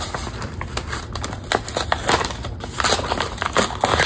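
Wrapping and packaging crinkling and rustling as a gift is pulled open by hand, with sharp crackles throughout and the loudest about two seconds in and near the end.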